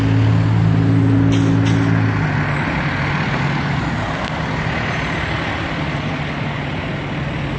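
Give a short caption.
Road traffic going by.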